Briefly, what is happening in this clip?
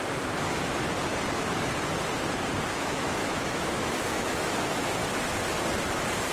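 Heavy ocean surf breaking and washing over rocks.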